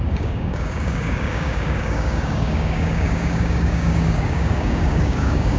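Steady city street traffic rumble, with a faint engine hum partway through.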